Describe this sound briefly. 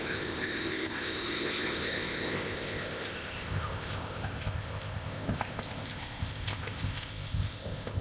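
Case Maxxum tractor's diesel engine working steadily under load as it pulls a 56-disc harrow past, with the disc gangs cutting through the soil. Wind buffets the microphone.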